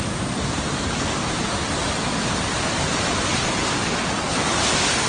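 Ocean surf washing and breaking in a steady rush, with a louder hiss of breaking water near the end.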